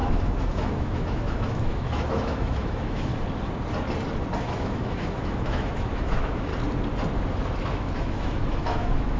ул. 50-летия ВЛКСМ, Челябинск, Челябинская обл., Россия - Chelyabinsk, Russia, evening, passers-by walking in the snow, passing cars
Chelyabinsk, Russia, evening, passers-by walking in the snow, passing cars
recorded Zoom F1 + XYH-6